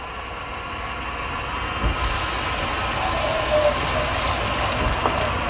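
Kitchen faucet running water over fresh cranberries in a colander, starting about one and a half seconds in and cutting off just before the end. Under it, the steady whir of a stand mixer whipping heavy cream.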